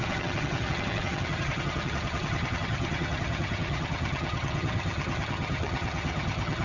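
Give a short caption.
Honda GX340 single-cylinder four-stroke engine running steadily at idle, with an even pulse of firing strokes.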